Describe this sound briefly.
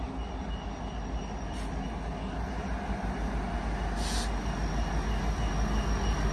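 Norfolk Southern diesel locomotives leading a freight train, approaching and drawing alongside, their engines and rumble growing steadily louder.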